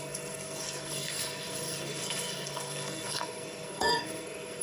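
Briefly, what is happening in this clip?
Water pouring into a glass bowl of dry long-grain rice for washing.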